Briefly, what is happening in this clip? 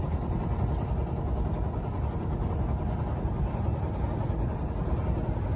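Fishing boat's engine running steadily, a loud low hum.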